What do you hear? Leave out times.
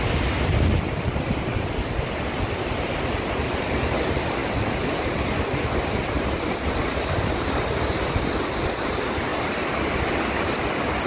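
River water rushing over rock ledges in rapids and small falls, a steady, even rush.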